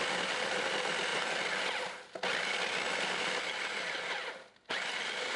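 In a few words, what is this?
food processor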